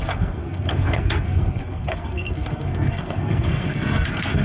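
Fishing reel being cranked against a hooked fish, with irregular light metallic clicks, over a steady low rumble.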